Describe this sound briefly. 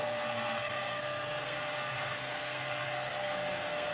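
CNC wood turning lathe cutting twist grooves into a long wooden column: the spindle motor runs with a steady whine over the hiss of the cutter working the wood.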